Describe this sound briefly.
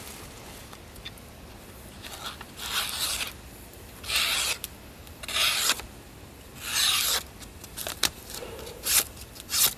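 ESEE Laser Strike and Spyderco Bushcraft knife blades slicing through a held sheet of paper in about six separate strokes, each a short rasping hiss. A few sharp clicks fall between the strokes.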